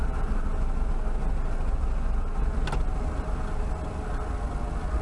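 Steady low rumble of a car's engine and road noise as heard inside the cabin by a dashcam, with a single sharp click about three seconds in.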